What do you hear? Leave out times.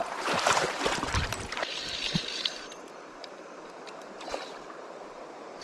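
Shallow river water splashing in uneven surges as a hooked trout is played toward a landing net.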